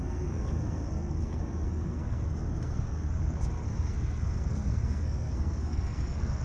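Steady outdoor background noise: a low rumble with a constant high-pitched hiss above it, and no distinct events.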